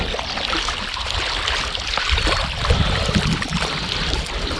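Wind buffeting the microphone, an uneven low rumble, with scattered small knocks and rustles of handling.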